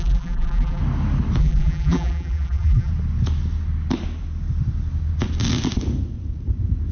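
Consumer aerial fireworks bursting overhead: about six sharp bangs a second or two apart, two of them followed by a brief hiss, over a steady low rumble.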